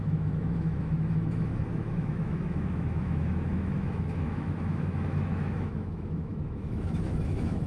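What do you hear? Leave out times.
Inside a PAZ-320402-05 bus: its diesel engine running steadily under way, with road noise.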